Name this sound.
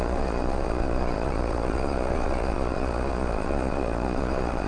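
machinery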